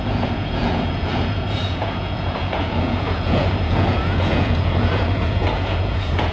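WDP4-series diesel locomotive hauling passenger coaches past at low speed: a steady low engine drone, with the wheels clicking over rail joints near the end.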